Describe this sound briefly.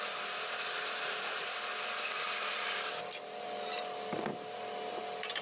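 Portable band saw running and cutting through steel angle iron: a steady motor hum throughout, with the harsh cutting noise coming in long stretches and easing off a few times in between as the blade bites and lets up.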